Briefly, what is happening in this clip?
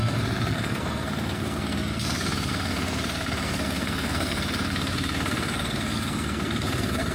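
Jackhammer at a construction site, hammering steadily with a fast, even rattle.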